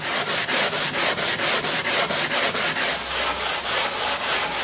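Hand sanding an oak-veneered top with sandpaper on a block: quick, even back-and-forth strokes, about four a second.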